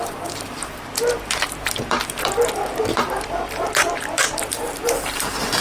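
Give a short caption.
Metal utensil clicking and scraping against a steel frying pan as pasta is stirred through a thick tomato sauce.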